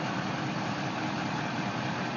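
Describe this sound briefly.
Tow truck engine idling steadily.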